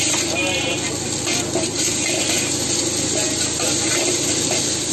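Eggs sizzling in hot oil in a steel wok while a metal spatula scrapes and taps against the pan, stirring and scrambling them.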